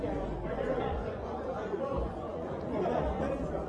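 Indistinct chatter of many people talking over one another in a large hall, no single voice standing out.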